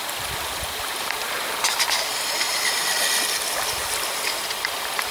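Shallow, fast river current running over a stony riffle: a steady even rush of water, with a few faint clicks.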